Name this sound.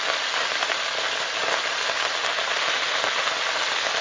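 frying meat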